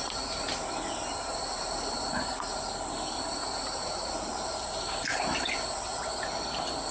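Insects chirring steadily in a few high, even tones, with a few small clicks and a brief, louder knock about five and a half seconds in.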